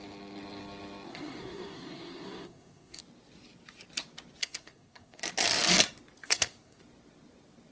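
Thermal receipt printer in a coin-operated WiFi vending kiosk printing a voucher, its paper-feed motor whining in a steady set of tones that stops about two and a half seconds in. Paper crinkles and clicks follow as the slip is handled, with a brief loud rip about five and a half seconds in as the receipt is torn off.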